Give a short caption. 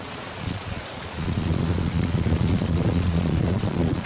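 Steady rain falling, an even hiss.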